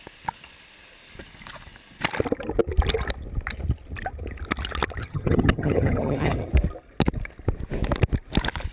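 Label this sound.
water splashing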